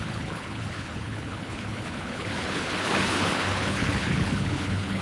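Seaside ambience: wind on the microphone and waves washing, with a low steady engine hum underneath. About halfway through, the hum and the rush of water or wind swell a little louder.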